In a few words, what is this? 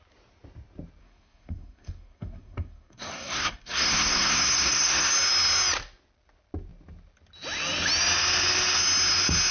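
drill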